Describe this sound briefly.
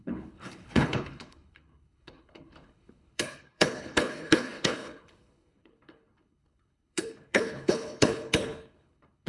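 A hammer striking a steel tool seated in a tight bolt inside an automatic transmission's bell housing, trying to shock the bolt loose. The blows come in two quick runs of about six, each strike ringing metallically.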